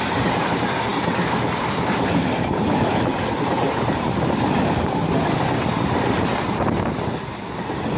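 Electric multiple unit (EMU) commuter train running past close by at speed: a loud, steady rush and rumble of its coaches, with the wheels clattering over the rail joints.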